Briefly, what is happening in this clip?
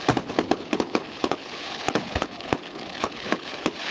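Fireworks display.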